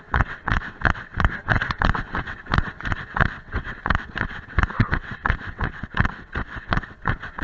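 A runner's footfalls on a dirt forest trail at a fast downhill pace, about three strides a second, each landing a sharp thump, over a steady rushing hiss.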